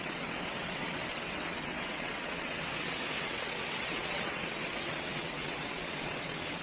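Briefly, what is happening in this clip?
Steady, unbroken rush of running water, even throughout with no changes.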